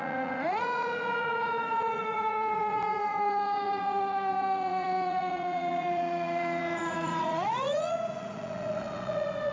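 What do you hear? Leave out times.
Fire engine siren sounding while the truck responds.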